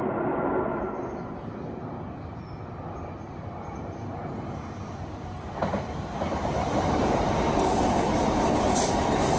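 A train running through a railway station. Its rumble eases, then grows louder and brighter from about six seconds in, just after a sharp click.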